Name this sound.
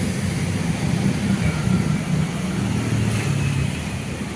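motor scooter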